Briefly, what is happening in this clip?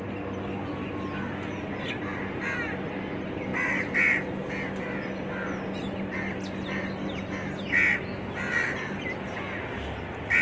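Birds calling in the background.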